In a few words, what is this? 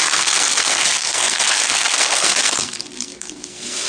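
foil wrapper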